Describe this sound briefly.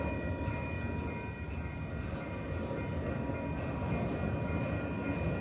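Freight train of autorack cars rolling past close by: a steady rumble of wheels on rail.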